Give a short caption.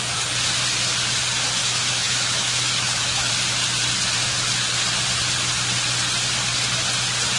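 Water of a man-made stone waterfall pouring and splashing onto stacked stones, a constant even rush, with a steady low hum underneath.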